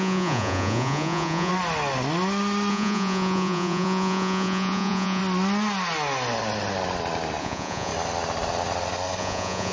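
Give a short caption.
Two-stroke gasoline chainsaw running at high revs while cutting pine limbs, its pitch dipping sharply again and again.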